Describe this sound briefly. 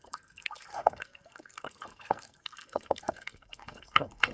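Chopsticks stirring and tapping rice in an aluminium pot, a long run of sharp clinks.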